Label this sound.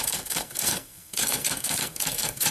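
typewriter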